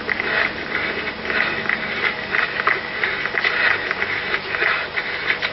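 A runner's footsteps crunching over rough ground and vegetation, picked up by a head-mounted GoPro: a quick, uneven run of soft crunching steps, a few a second.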